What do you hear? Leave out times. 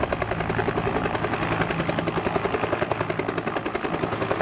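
UH-1J helicopter hovering low overhead. Its two-bladed main rotor and turbine engine give a steady, rapid chop that holds unchanged.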